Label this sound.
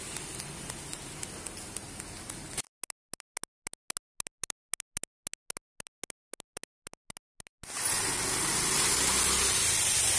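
ambient noise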